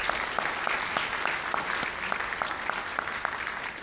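Audience applauding. One pair of hands claps sharply and evenly over the rest, about three to four claps a second, stopping about three and a half seconds in, and the applause fades out near the end.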